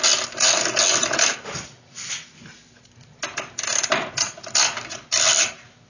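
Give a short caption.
Hand ratchet with a hex bit clicking in short rapid bursts as it turns the adjustment bolts at the back of a miter saw's fence, with brief pauses between strokes.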